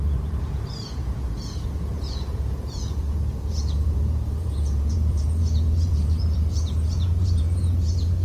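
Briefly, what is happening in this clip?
Several small songbirds singing in many voices: short, high chirps and quick runs of notes throughout.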